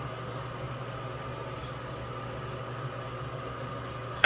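Steady low room hum, with a brief rustle about two seconds in and a short, loud clatter near the end.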